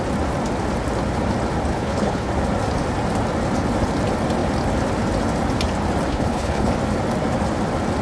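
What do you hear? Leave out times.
Steady rain falling in an even, unbroken patter.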